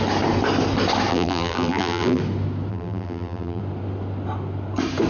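Face mask earloop welding machine running with rapid mechanical clicking and clattering. About two seconds in, it drops to a steady low hum, and the clattering comes back near the end.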